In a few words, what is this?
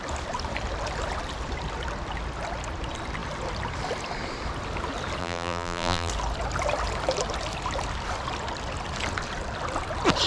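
river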